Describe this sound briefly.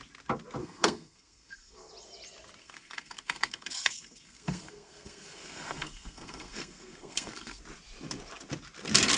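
Irregular knocks, clatters and thumps of someone shifting around and handling gear in a small fishing boat.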